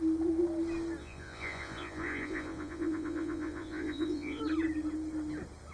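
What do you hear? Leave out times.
Greater prairie-chickens on a lek, several males booming at once.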